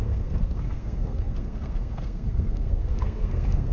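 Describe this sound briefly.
Wind rumbling across the microphone on a small boat on open water, with a faint steady hum and a few light ticks.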